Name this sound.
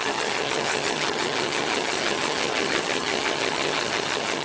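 sewing machine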